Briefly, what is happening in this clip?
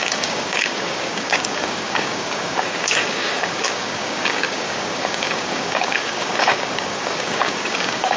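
Close-miked chewing of soft, sticky rice-cake bread filled with cream, with wet mouth clicks and smacks at irregular intervals.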